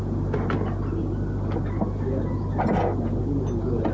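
Tools and hands working on the underside of a Suzuki Wagon R's engine: about five sharp metal clicks and knocks, the loudest about three seconds in, over a steady low hum.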